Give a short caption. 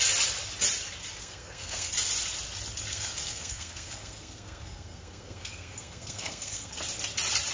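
A wire shopping cart rattling and clattering as it is pushed, with irregular clanks as it rolls over a door threshold and onto a hard store floor.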